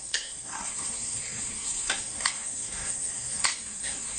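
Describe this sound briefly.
Stainless steel bowls and utensils clinking and knocking again and again as food is handled and mixed by hand, over a steady hiss.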